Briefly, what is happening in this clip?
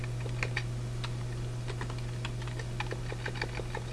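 Computer keyboard typing: irregular key clicks as figures are entered, over a steady low hum.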